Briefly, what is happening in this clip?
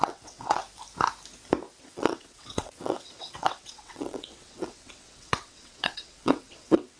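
Close-miked biting and chewing of chalk.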